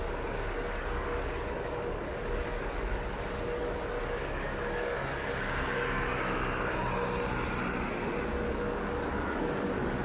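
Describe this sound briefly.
Road traffic in a city street.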